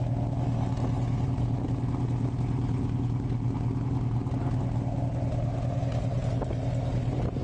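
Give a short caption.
1970 Dodge Challenger's engine running at idle. It sounds uneven.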